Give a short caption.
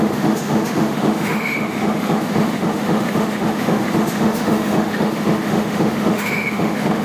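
Stator-rotor lamination stamping line running continuously, strip steel fed from a turning coil through a straightener and gear feeder into a press: a steady machine hum under a fast, even clatter of the press.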